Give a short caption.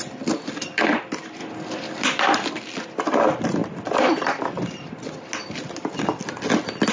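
Irregular metallic knocks and clinks of hand tools striking and working the stator of a burnt three-phase electric motor while its old copper winding is removed.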